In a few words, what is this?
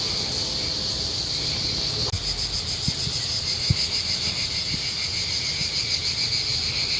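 insects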